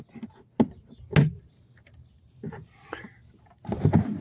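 Plastic latches on a Pelican Catch Power 100's hatch cover being unclipped: a few sharp clicks in the first second and a half, the loudest about one and a half seconds in, then rustling and handling of the plastic cover near the end.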